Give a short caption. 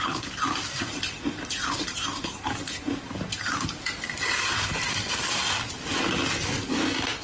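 Compacted shaved ice being bitten and chewed close to the microphone.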